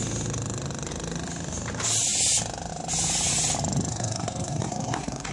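Two hissing breaths drawn through a firefighter's SCBA air regulator, each about half a second long and about a second apart, over a steady low hum. Light clicks come near the end.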